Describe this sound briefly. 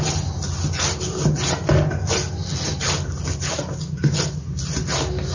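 Hands kneading soft wheat-flour dough in a stainless steel bowl: rubbing and pressing.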